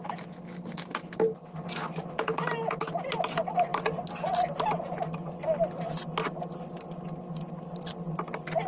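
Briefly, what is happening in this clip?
Metal spoon clinking and scraping against a bowl and plastic takeout containers while rice porridge is eaten and served.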